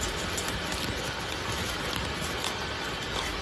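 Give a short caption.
Irregular light clicks and taps from a small parrot's beak pecking at seeds, over a steady background hiss.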